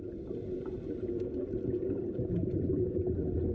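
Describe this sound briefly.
Underwater sound of scuba divers breathing through their regulators.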